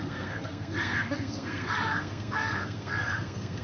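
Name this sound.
bird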